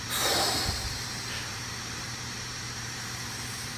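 A person's short exhale into a microphone, about half a second long just after the start, before a pause with only faint line hiss.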